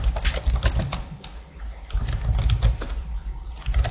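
Typing on a computer keyboard: quick runs of key clicks with a short lull about halfway through.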